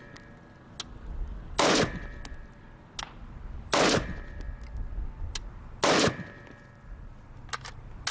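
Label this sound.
rifle gunshot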